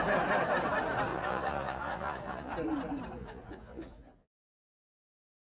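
People laughing and chuckling, then fading and cutting off suddenly a little over four seconds in, followed by dead silence.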